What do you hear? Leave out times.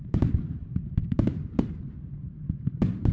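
A fireworks display.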